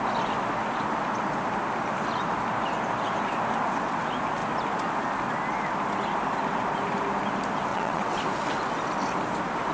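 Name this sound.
ambience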